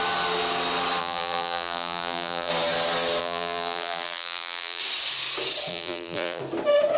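Corded jigsaw cutting through a wood-grain cabinet panel, its motor running steadily for about four seconds before the cut ends. Shorter, uneven knocking and scraping follow near the end.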